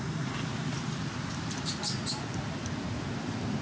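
A quick run of four or five short, high-pitched squeaks about two seconds in, typical of a baby macaque, over a steady low background rumble.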